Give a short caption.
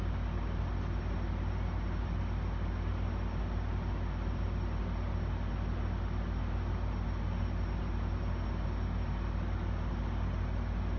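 Amtrak Pacific Surfliner train standing at the platform with its diesel engine running: a steady low rumble.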